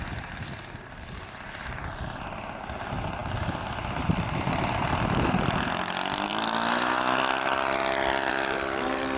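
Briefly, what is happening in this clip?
Propeller-driven aircraft flying past with its engine running.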